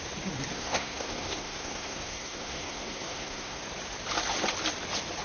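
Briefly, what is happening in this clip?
Steady high-pitched chirring of night insects.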